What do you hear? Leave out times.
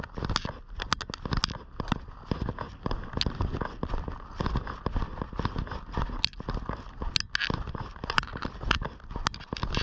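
Footsteps crunching on snow, an irregular run of sharp crackles, over an uneven low rumble of wind on the microphone.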